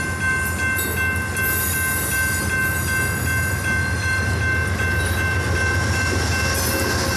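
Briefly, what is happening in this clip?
Amtrak passenger train of Amfleet coaches and a GE P42 locomotive passing close by.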